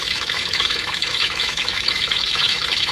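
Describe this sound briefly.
Cooking grease sizzling steadily in a pan on low heat, a slice of lemon frying in it.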